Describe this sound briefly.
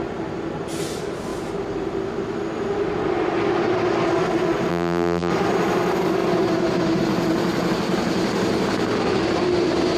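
Steady mechanical drone holding one pitch with slow swells in loudness, like engines or machinery running.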